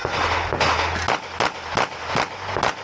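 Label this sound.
gunshots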